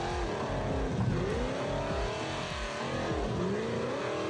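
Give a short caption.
Rock bouncer buggy's engine revving hard on a steep dirt hill climb, with its tyres spinning in loose dirt.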